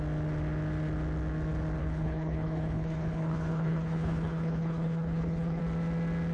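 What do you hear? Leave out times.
Touring race car engine heard from inside the cabin, accelerating flat out from a race start.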